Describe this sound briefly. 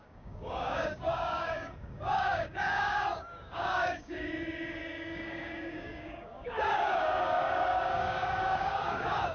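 A huddle of young men loudly singing a team chant together, in phrases broken by short pauses.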